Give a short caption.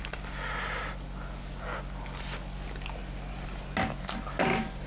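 A person chewing a mouthful of food close to a clip-on microphone, with scattered wet mouth clicks over a low steady hum.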